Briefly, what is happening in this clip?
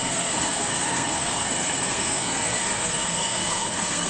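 Large sawmill band saw running steadily and cutting through a log slab, with a steady high whine over the noise of the cut.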